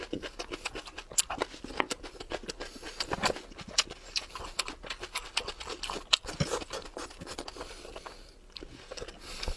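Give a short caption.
Close-miked eating: biting into and chewing raw red bell pepper, soft slices and cherry tomatoes.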